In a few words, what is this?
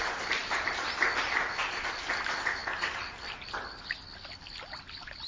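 applause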